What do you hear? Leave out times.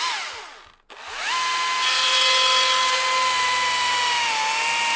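Chainsaw running at high revs while cutting into a log, in three stretches that stop abruptly. The pitch dips slightly now and then as the chain bites into the wood.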